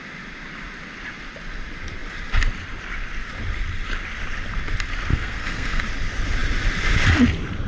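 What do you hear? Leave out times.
Whitewater rapids rushing and splashing close around a kayak and paddle.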